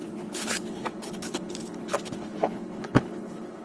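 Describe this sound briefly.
A cardboard shipping box being opened and foam packing peanuts dug through by hand: irregular scrapes, rustles, and sharp clicks and knocks throughout, over a low steady hum.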